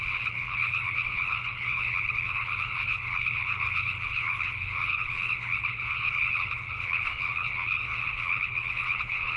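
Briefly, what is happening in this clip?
A chorus of Pacific tree frogs (Pacific chorus frogs) calling at night. Many overlapping calls blend into one continuous, unbroken din.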